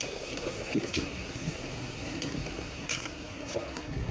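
Scattered light clicks and taps of laptop chassis parts, cables and a screwdriver being handled during disassembly, about six of them spread irregularly over a faint steady background.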